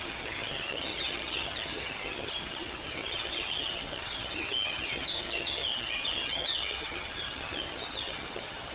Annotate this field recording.
Stream and birds in the forest. Recorded with Sounddevices MixPre3 II and LOM Uši Pro